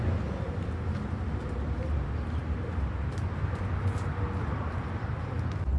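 Outdoor courtyard ambience: a steady low rumble with faint bird cooing, typical of pigeons.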